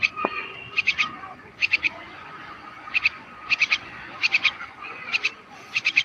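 High-pitched chirps in quick groups of three, repeating about once a second, over a faint steady high tone.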